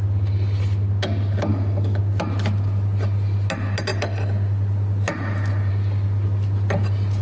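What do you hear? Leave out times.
Metal clicks, taps and clinks of steel hydraulic hose fittings and an open-end wrench being handled and fitted onto the ports of a hydraulic drive motor, scattered irregularly throughout, over a steady low hum.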